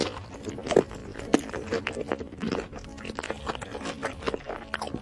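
Close-up mouth sounds of a person biting into and chewing spicy sauce-coated meat: irregular smacks and crunchy bites, the loudest about a second and a half and a second in.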